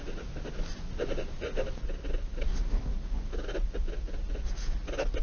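Fine Bock nib of a Moonman M1000 fountain pen scratching across lined notepad paper in short, irregular cursive strokes, several a second.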